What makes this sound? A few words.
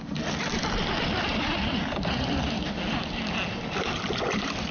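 fishing reel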